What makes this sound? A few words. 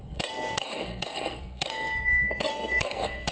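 pistol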